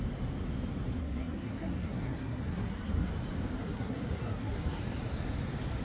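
Downtown street ambience: a steady low rumble of traffic, with faint voices of passers-by.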